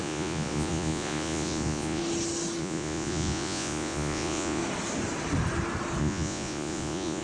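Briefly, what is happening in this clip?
Distant aircraft engines running at an airport, a steady drone with a constant hum, overlaid by an irregular low rumble of wind buffeting the microphone.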